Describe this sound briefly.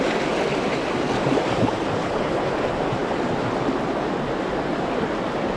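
Steady rush of a river rapid, the water running over rocks in a continuous roar-free hiss with no change.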